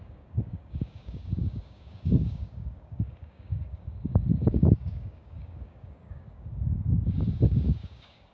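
Gusts of wind buffeting the phone's microphone as irregular low rumbles, falling away near the end, with a soft rustle of leaves in the trees.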